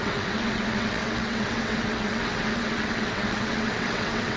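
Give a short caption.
DJI Flame Wheel 450 quadcopter's electric motors and propellers running in flight, heard from its onboard camera: a steady hum over a rushing hiss, its pitch shifting a little now and then as the throttle changes.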